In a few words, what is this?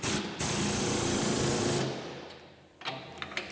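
impact wrench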